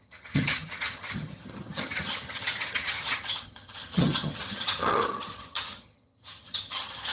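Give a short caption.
Plastic clicking and clacking of 3x3 speed cubes being turned and scrambled by hand, in irregular quick runs, with a voice now and then making sounds without clear words.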